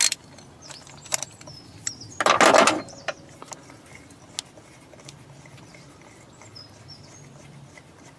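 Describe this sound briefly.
Hand tools working a spark plug loose from a car engine's plug well.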